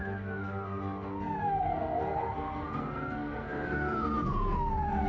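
Fire engine's siren wailing, gliding slowly up and down about once every three and a half seconds, over the steady running of the truck's engine.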